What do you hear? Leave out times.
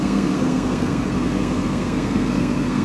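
JCB backhoe loader's diesel engine running steadily at a constant speed.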